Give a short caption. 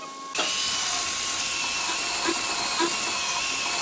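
Electric chainsaw cutting through a thick wooden slab, a high whine wavering with the load.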